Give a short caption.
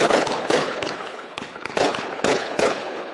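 Jonathans Fireworks 'Showtime' compound firework cake firing continuously.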